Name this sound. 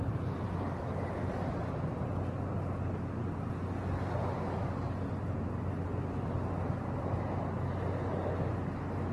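noise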